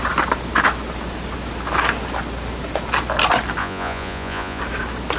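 Cardboard box of Magtech .380 ACP cartridges being opened by hand: a few scattered scrapes and clicks as the flap is folded back and the tray slid out, the sharpest about three seconds in.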